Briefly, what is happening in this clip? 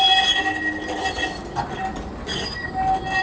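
Blackpool Flexity 2 tram rounding curved track.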